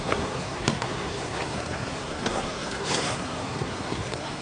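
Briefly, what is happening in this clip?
Wood fire crackling in an open metal fire pit: a steady hiss with frequent sharp pops.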